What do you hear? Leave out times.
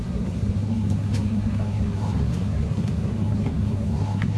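A steady low motor hum, with a few faint clicks over it.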